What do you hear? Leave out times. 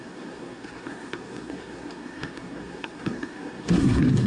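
Mountain bikers hiking their bikes up a rocky trail: scattered light clicks and crunches of footsteps and bike parts.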